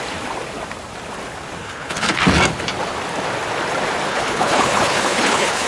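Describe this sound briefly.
Ocean waves washing in slow surges while the timbers of a wooden sailing ship creak, with a few sharp knocks.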